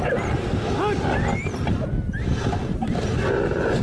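Greenland sled dogs whining and yelping in short rising calls, mostly in the first two seconds, over a steady low rumble of the sled moving on the snow.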